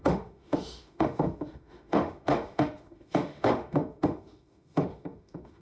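Repeated dull thumps, about two or three a second, as hands press pie-crust dough down into a metal baking tray on a counter, dying away in the last second.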